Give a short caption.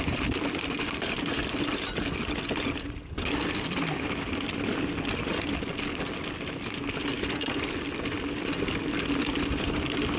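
Mountain bike rolling downhill on a rutted dirt trail, heard from a handlebar-mounted camera.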